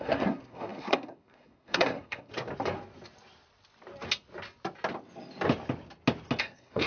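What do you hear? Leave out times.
A rusty steel panel and seat parts being dragged and pulled out of a stripped Mercedes E-class floor pan: a run of irregular metal scrapes, clunks and knocks.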